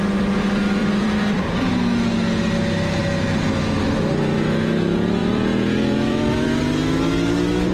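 Two-stroke sport bike engine with Martin Johnson expansion-chamber pipes, heard from on board at speed: it holds steady revs, changes note about one and a half seconds in and eases off through a corner, then rises steadily under acceleration until a gear change near the end. A steady rush of wind runs underneath.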